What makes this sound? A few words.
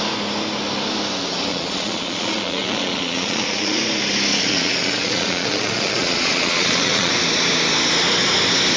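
tractor engine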